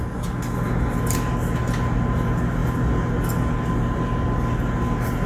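Steady low hum of a running fan, with a few faint light ticks as fresh rosemary is sprinkled onto potato wedges on a foil-lined baking tray.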